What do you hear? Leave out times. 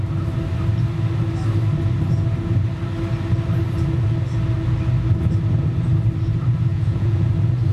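Onboard sound of a 71-911EM 'Lvyonok' low-floor tram running at a steady speed: a constant low rumble of wheels on the rails with a steady electric whine.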